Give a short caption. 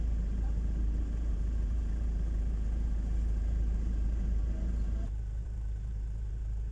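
Vehicle engine idling, heard from inside the cabin as a steady low rumble.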